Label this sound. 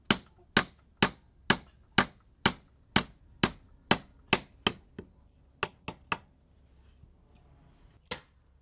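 wood striking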